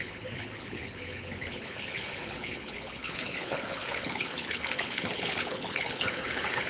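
Water trickling steadily, a continuous splashing noise that grows a little louder toward the end.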